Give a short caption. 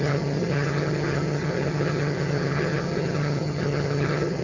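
Airbus A320-family airliner's jet engine running steadily at low power during engine start: a loud, even drone with a low hum underneath and thin, steady high-pitched tones.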